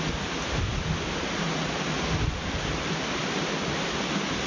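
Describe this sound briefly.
Tall waterfall's steady rush of falling water, with wind rumbling unevenly on the microphone.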